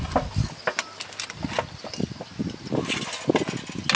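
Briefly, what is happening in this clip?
Metal utensils and a metal tray scraping and clinking against the wire grill grate as a whole roast pig is lifted off it, with irregular clicks and short scrapes throughout.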